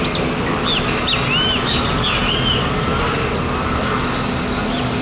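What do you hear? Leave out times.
Flock of small seed-eating birds feeding on the ground, giving many short, high chirps that overlap one another in a continuous chatter.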